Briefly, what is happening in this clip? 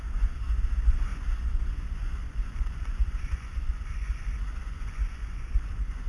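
Wind buffeting the action camera's microphone as the skier runs downhill, a gusty low rumble, over a steady hiss of skis sliding on snow.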